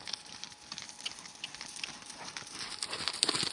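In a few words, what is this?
microphone crackle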